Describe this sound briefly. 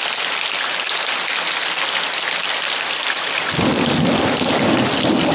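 Steady heavy rain during a thunderstorm, with individual drops ticking throughout.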